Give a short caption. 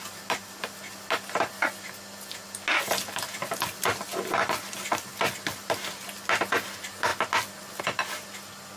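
A spoon stirring mashed potatoes in a bowl, with irregular clicks and scrapes of the spoon against the bowl.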